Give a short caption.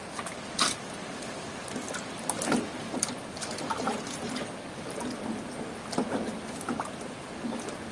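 Hands swishing and rubbing apples in a pot of water, with small irregular splashes and knocks over a steady background hiss.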